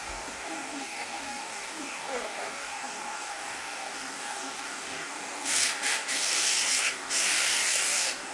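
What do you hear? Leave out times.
Canister vacuum cleaner running steadily as its nozzle works over a heat pump's indoor unit.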